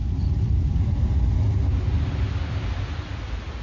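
Sea waves breaking against rock: a deep rumble with a rushing wash that swells over the first second or so and then slowly eases off.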